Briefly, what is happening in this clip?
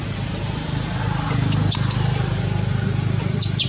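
Steady low hum of a running engine.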